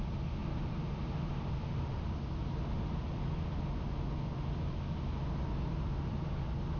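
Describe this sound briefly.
Helicopter running steadily, a loud unbroken hum of engine and rotor over a wide rushing noise.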